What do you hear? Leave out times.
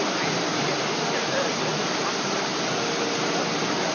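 Steady rush of water from an artificial standing-wave surf machine, a thin sheet of water pumped up a padded slope.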